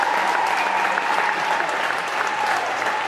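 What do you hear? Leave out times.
Audience applauding steadily, a dense patter of many hands clapping.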